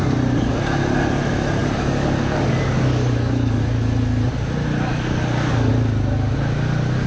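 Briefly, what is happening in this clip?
ATV engine running at speed on a dirt trail, its pitch rising and falling as the throttle is eased off and opened again several times.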